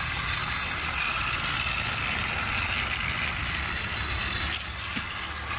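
Motorized toy trains, a Percy engine among them, running around a plastic track with a steady mechanical whir.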